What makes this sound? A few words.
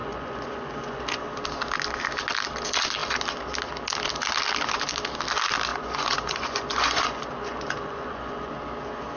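card pack wrapper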